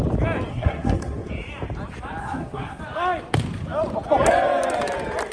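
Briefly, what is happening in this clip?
Volleyball players and spectators shouting and calling out.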